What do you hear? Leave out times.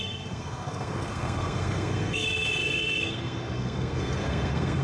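Steady engine and road rumble of a bus on the move.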